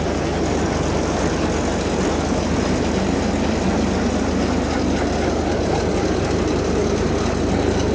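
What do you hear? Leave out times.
Tractor engine running steadily, a constant low hum.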